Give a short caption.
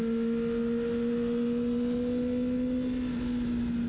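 Kawasaki ZX-7R's inline-four engine running hard at high revs, with wind rush over the rider's-eye microphone.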